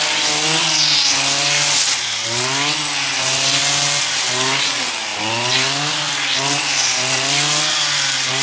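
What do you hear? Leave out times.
Petrol brush cutter running at high speed.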